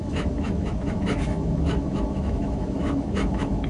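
Black pigment-ink fineliner pen scratching short shading strokes on cold-press watercolour paper, faint, about three strokes a second.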